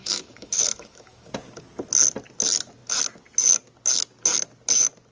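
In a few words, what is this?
ratchet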